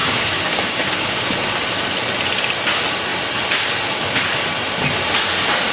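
Steady mechanical noise of factory machinery with an irregular clattering rattle that swells every second or so.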